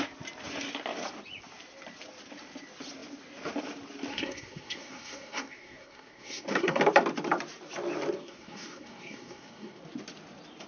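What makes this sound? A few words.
pigeon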